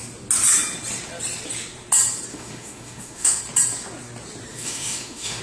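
Sharp, ringing metallic clicks and taps from an épée fencing bout, about eight of them at irregular intervals.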